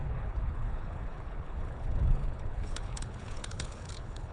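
Jet engines of a twin-engine airliner climbing away after takeoff: a steady spread of jet noise with uneven low rumble. A few faint sharp clicks come about three to four seconds in.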